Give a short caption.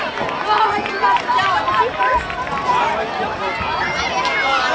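Many spectators' voices overlapping outdoors, talking and calling out at once, with no single voice standing out.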